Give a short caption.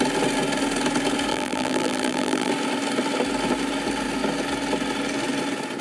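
Electric ice shaver running and shaving ice into a bowl: a steady motor hum under dense shaving noise, in two runs.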